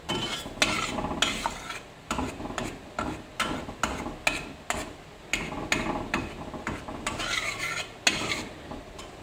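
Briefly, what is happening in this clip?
A metal spoon stirring and scraping around the inside of a stainless steel pot, with irregular clinks against the bottom and sides, working the lumps of instant coffee into the liquid.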